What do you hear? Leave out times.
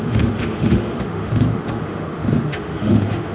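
Large tailor's shears cutting through fabric: a run of about ten snips, the steel blades clicking as they open and close.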